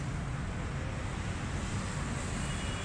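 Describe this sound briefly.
Steady road-traffic noise.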